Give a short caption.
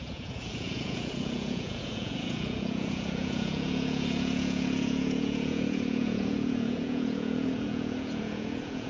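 Road traffic.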